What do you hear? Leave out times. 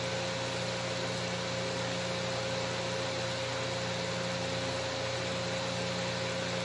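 Steady background hum with a constant mid-pitched tone that does not change.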